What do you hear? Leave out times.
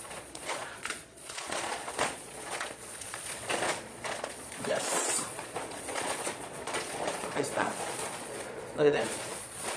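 Sheet of newspaper crinkling and rustling in irregular crackles as it is pressed down onto a painting and peeled off.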